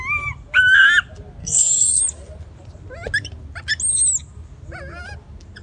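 Baby long-tailed macaque crying in a string of wavering, high-pitched wails, with two shrill screams about one and a half and three and a half seconds in. It is crying as it tries to nurse and its mother refuses it milk.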